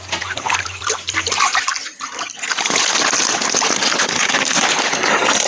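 Fish thrashing and splashing in a few centimetres of water in a drained pond as a plastic basket is pushed among them. Scattered splashes at first, then dense, continuous splashing from about two and a half seconds in.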